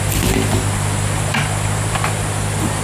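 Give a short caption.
A motor running with a steady low hum, broken by a few sharp knocks.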